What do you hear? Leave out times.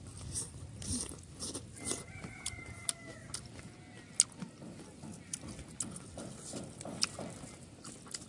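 Close mouth sounds of a person eating by hand: chewing with frequent sharp lip-smacking clicks.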